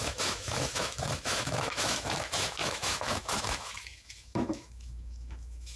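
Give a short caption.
Scissors cutting open a kraft paper mailer, the paper crinkling and crackling as it is handled and cut.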